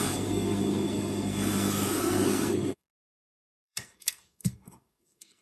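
Bench polishing motor running with a buffing wheel as a watch bracelet link is held against it: a steady hum with a hiss that brightens twice, cutting off suddenly about two and a half seconds in. After a pause, a few light clicks and taps.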